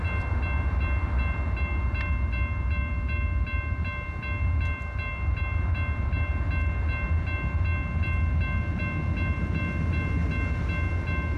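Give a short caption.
Amtrak Superliner bilevel passenger cars rolling past close by: a steady low rumble of wheels on rail with a steady high whine over it.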